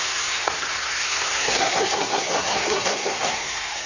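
Penang curry paste sizzling in a hot nonstick frying pan as it is stirred with a wooden spatula, with coconut milk being added to it. The sizzle thickens into a coarser crackle for a couple of seconds in the middle.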